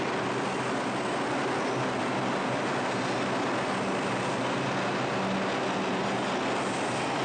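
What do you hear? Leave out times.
R142 subway trains moving through the station: a loud, steady rumble of wheels on rail and traction motors.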